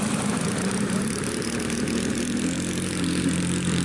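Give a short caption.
NGH 38cc two-stroke petrol engine of a ShockCUB RC plane running at low throttle, its pitch wavering unevenly: a slightly rough-running engine.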